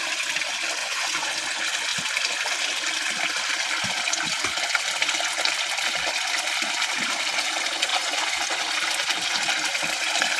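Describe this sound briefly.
Small garden-pond waterfall: water spilling steadily over rocks into the pond, a continuous splashing trickle that grows gradually louder.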